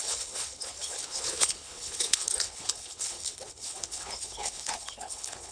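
Neapolitan mastiffs moving about in leaf litter, one panting, while dry leaves and twigs crackle and snap underfoot.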